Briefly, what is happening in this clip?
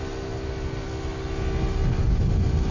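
Radio-controlled Cessna 182 model's O.S. 95 four-stroke glow engine droning steadily as the plane flies overhead.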